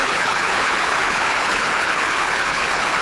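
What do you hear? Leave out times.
Large audience applauding.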